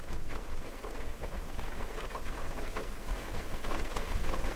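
Rain from a sudden shower pattering on a car's roof and windows, heard from inside the car: a steady dense patter of separate drops hitting over a low rumble.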